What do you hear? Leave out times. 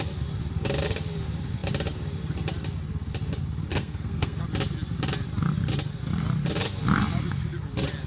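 Dirt bike engine running steadily in the background under indistinct voices.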